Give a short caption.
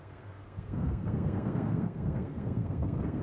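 Wind buffeting a camcorder microphone outdoors.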